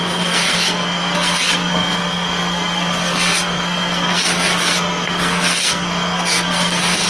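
A small spreader scraping and rubbing acrylic filler paste into the seams of a foam model fuselage, in a string of short, unevenly spaced strokes.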